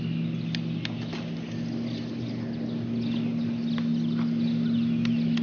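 A steady low hum, with scattered light clicks and birds chirping in the background.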